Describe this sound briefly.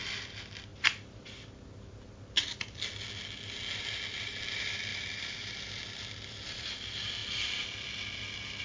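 Sharp Excel Blades craft knife cutting through foam board along traced lines: a soft, continuous scratchy hiss that swells and fades with each stroke.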